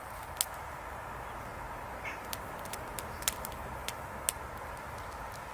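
Newly lit wood campfire crackling, with irregular sharp pops from the burning kindling over a steady low rumble.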